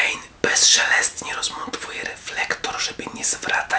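A man speaking in a whisper.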